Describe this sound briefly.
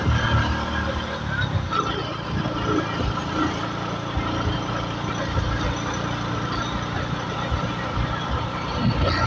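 Steady vehicle running noise with indistinct voices in the background.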